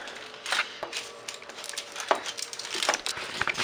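Aluminium foil crinkling and rustling in short, irregular crackles as pizza dough is pressed out by hand on a foil-lined baking tray.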